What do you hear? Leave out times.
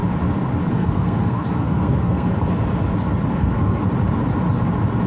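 Steady road noise inside a moving car: tyres and engine running at an even cruising speed, a low rumble with a few faint light ticks above it.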